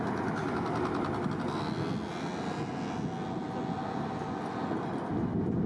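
Steady city traffic noise, with a motor scooter passing close by in the first second or so.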